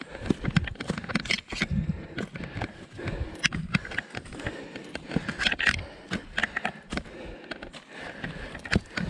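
A hiker's footsteps and scuffs on a trail: irregular knocks and scrapes, some louder than others.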